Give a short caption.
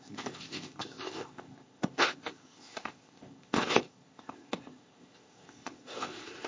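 An action figure's cardboard-and-plastic blister package being handled and pulled open: scattered crinkles, rustles and clicks.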